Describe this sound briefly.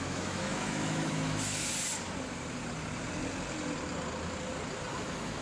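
London buses pulling away and passing close, their engines running and revving up as each one moves off.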